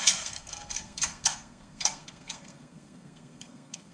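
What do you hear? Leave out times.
Parts of a shotgun box magazine clicking, scraping and rattling as they are handled and worked into the magazine body.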